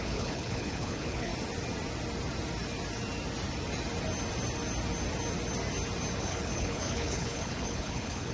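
Steady rushing machinery noise with a faint low hum, and a thin high whine from about three and a half to seven and a half seconds in.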